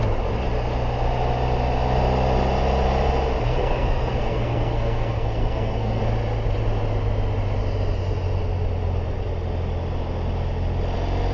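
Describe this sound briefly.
Motorcycle engine running at road speed under wind rush, its note rising a few times as the bike accelerates.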